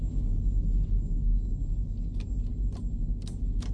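Steady low drone of a B-52 bomber's engines heard inside the cockpit. A quick series of sharp clicks in the second half comes from toggle switches being flipped on the bomb control panel.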